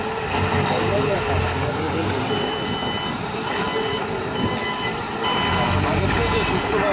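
Forklift reversing alarm beeping over and over from about two seconds in, with the forklift engines running low underneath.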